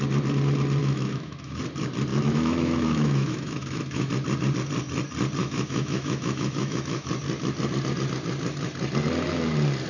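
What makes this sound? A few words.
car engine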